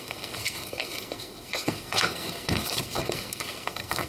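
A cat's claws catching and scraping on a woven floor mat: irregular short crackling clicks, loudest a little past two seconds in.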